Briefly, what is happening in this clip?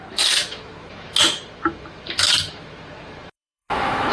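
Socket wrench working on the connecting-rod cap bolts of a Nissan RB30 engine block.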